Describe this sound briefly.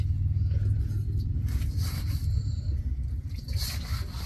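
Hands mixing wet dough in an aluminium bowl.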